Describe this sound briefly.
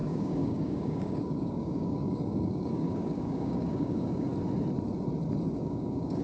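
Steady cabin noise inside an Airbus A320 airliner on approach for landing: the engines and rushing airflow make a loud, even roar, with a faint steady whine held above it.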